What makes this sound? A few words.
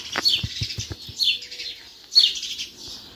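bird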